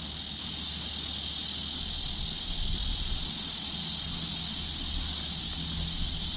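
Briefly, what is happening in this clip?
A steady high-pitched chorus of insects.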